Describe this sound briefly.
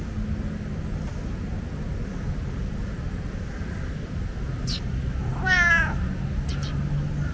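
Tabby tomcat meowing.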